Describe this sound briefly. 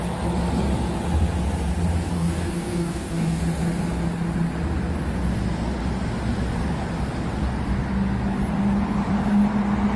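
Road traffic rumbling steadily.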